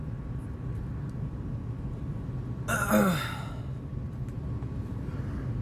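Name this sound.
sigh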